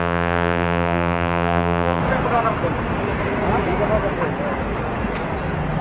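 Busy street ambience: steady traffic noise from passing cars and motorbikes, with indistinct chatter of people nearby.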